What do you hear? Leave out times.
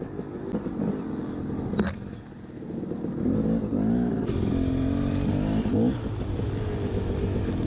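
Dirt bike engine on a trail ride, revving up and down over and over as the throttle opens and closes.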